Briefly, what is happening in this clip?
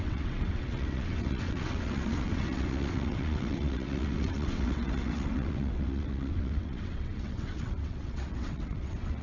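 Double-headed freight train with two Russian-built Ludmilla diesel locomotives.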